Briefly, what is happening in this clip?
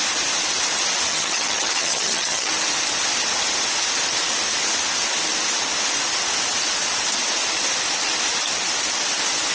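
Steady rain falling on garden plants and wet, muddy ground, an even hiss with a few sharper drops ticking now and then.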